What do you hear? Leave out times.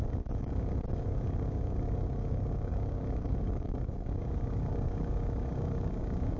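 Royal Enfield Classic 350's single-cylinder engine running steadily as the motorcycle rides along, its note easing briefly a few times.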